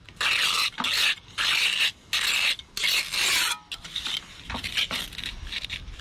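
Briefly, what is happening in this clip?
A narrow steel finger trowel scraping mortar off a pointing trowel and packing it into a brick bed joint. It makes many short, irregular scrapes of metal and gritty mortar, one after another.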